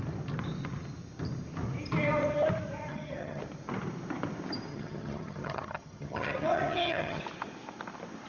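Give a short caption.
Several basketballs bouncing on a hardwood gym floor: many irregular, overlapping dribbles echoing in the hall, with people talking at times.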